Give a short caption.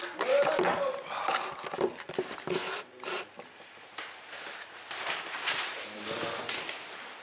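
Household handling noises.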